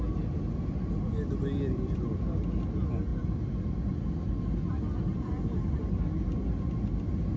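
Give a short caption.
Steady jet airliner cabin noise on approach: a constant low rumble of the engines and airflow, heard inside the cabin.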